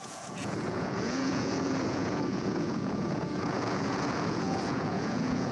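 Snowmobile engine running hard as the sled ploughs through deep powder, its revs rising and falling; it comes in loudly about half a second in.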